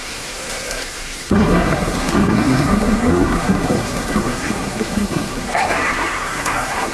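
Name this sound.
thunder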